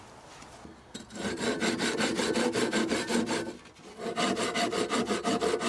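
Japanese pull saw cutting through a wooden batten by hand, with fast, even strokes starting about a second in, a brief pause just past the middle, then sawing again. The cutting is slow, as a fine-toothed saw meant for straight, fine cuts is.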